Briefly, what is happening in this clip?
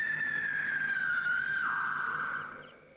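Film soundtrack of night insects: a steady high trill with short chirps in quick groups of three or four, over a low eerie tone that slowly rises and falls.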